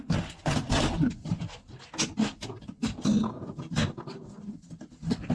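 Irregular clatter of tools, parts organisers and plastic tool cases being handled and set down in a van's cargo area: a string of short knocks and rustles.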